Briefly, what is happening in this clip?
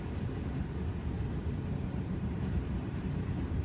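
Inside a Metro Trains electric suburban train running at speed.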